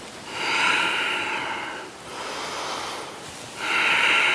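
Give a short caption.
A person breathing deliberately and audibly in a paced breathing exercise.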